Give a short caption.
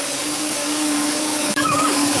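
Handheld electric power tool cutting into a dry tree stump.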